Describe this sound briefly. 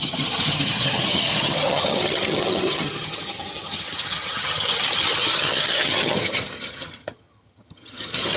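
Lego train running on 9V metal-rail track: the small electric motor whirs and the wheels rattle on the rails.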